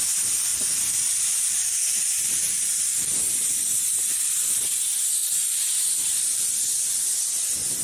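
Small narrow-gauge saddle-tank steam locomotive (Hunslet quarry engine Alice) hissing loudly and steadily as steam blasts from its open cylinder drain cocks while it moves slowly past, with a low rumble of the engine and wagons underneath.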